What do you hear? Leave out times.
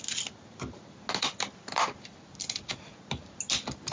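Light clicks, clinks and knocks of a skateboard truck.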